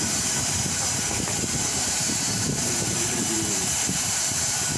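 Banner hem welding machine running with a steady whir and a thin, high whine, faint voices in the background.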